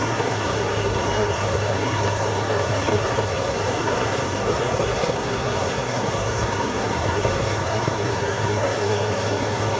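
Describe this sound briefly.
Steady cabin noise of a Bombardier CRJ-200 climbing through cloud after take-off: the rush of its rear-mounted General Electric CF34 turbofans and the airflow, with a thin steady whine over a low hum.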